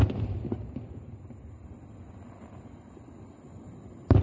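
Two booms of aerial firework shells bursting, about four seconds apart, each followed by a short rumble and a few smaller cracks. A steady high hiss runs underneath.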